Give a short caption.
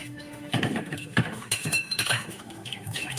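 Tap water running into a stainless steel sink and splashing over a ceramic plate as it is rubbed clean by hand, with a few sharp clinks of the plate and a metal spoon.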